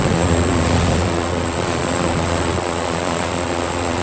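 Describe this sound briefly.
Boat engine running steadily under way, a low hum under wind and water hiss.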